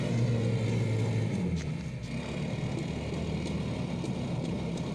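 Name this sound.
motorbike engine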